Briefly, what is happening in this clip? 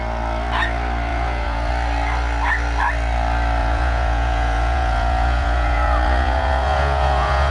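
Four-wheeler ATV engine pulling a rider on a sled through snow.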